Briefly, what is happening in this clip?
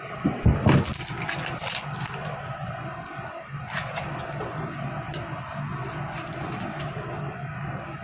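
Short bursts of crinkling and clicking from a small cardboard juice box, its straw in a plastic wrapper, being picked up and turned over in the hands.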